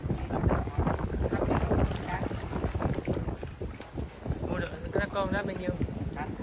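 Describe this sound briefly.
Wind buffeting the microphone in a fluctuating low rumble.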